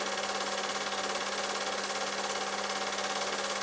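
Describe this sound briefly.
Cine film projector running: a steady mechanical whirr and hum that never changes.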